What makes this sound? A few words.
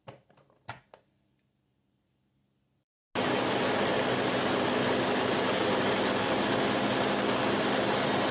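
blender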